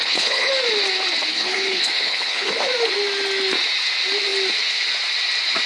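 A steady high hiss, with several low calls that slide up and down in pitch and two sharp knocks about two and a half and three and a half seconds in.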